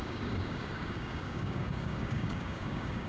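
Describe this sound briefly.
Scottish Blackface sheep bleating.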